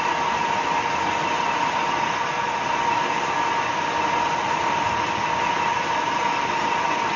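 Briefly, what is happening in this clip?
Centre lathe running with its chuck spinning while the turning tool cuts a metal bar down in a step-turning pass: steady machine noise with a constant whine.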